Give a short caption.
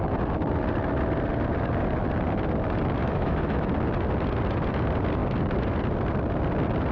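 A 400 cc race motorcycle's engine running hard on track, its note rising and falling through the corners under a steady rush of wind on the onboard microphone.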